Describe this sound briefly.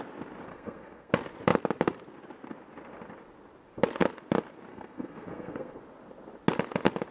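Fireworks going off around a town.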